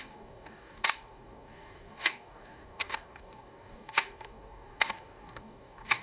Sound effects > Objects / House appliances
COMCam-Blue Snowball Microphone, CU Nickelodeon Photo Blaster, Cover, Slide On, Off Nicholas Judy TDC
A Nickelodeon Photo Blaster camera cover sliding on and off.